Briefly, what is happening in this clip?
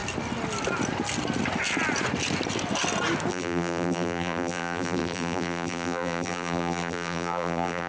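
Hooves of ridden horses on grass, many short irregular knocks, amid the voices of people on the field.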